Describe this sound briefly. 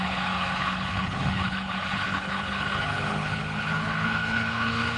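Caterham Seven race car's four-cylinder engine heard from its own open cockpit, revving hard as it accelerates out of a slow corner and up through the gears.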